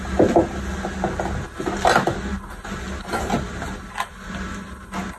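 Cardboard box and paper insert being handled during an unboxing: a few scattered light rustles and taps, the loudest about one and a half seconds in.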